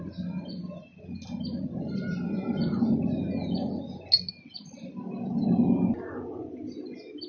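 Buffy fish owl tearing at a sparrow held in its talons: low rustling and ripping in three spells, with one sharp click about four seconds in. Small birds chirp faintly in the background.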